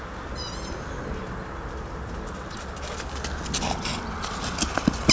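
Footsteps crunching in snow, a quick irregular patter that builds up toward the end and is loudest in a few heavier steps just before it stops. A short high chirp comes about half a second in.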